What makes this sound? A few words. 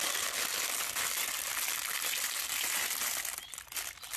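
plastic bag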